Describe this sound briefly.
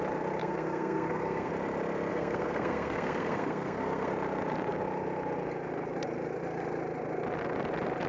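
Go-kart engine running hard, heard from the driver's seat, its note rising and falling as the kart accelerates and lifts for the bends.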